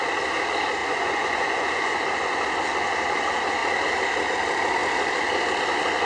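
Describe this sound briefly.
Diesel locomotive of a passenger train set running steadily as the train reverses slowly out of the station, growing louder as it comes closer.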